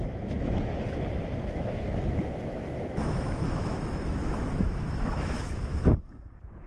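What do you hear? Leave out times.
Sea waves washing over shoreline rocks, with wind buffeting the microphone.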